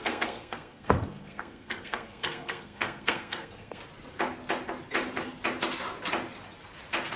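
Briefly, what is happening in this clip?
Chalk writing on a blackboard.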